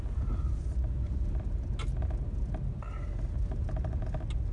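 Car engine idling, a steady low rumble heard from inside the cabin, with a few light clicks now and then.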